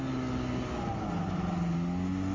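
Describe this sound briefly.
Engine of a small plane, a snowmobile-type engine, running hard while it moves across snow. Its pitch dips and climbs again several times as the throttle is eased and opened.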